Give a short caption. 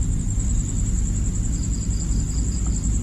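Crickets trilling steadily in a fast high pulsing chirp.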